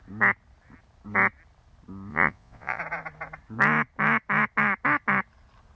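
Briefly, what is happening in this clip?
Mallard duck call blown by a hunter to draw ducks overhead.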